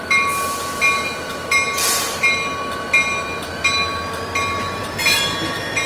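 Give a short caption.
Norfolk Southern ES40DC diesel locomotive's air horn sounding for a crossing as the train approaches.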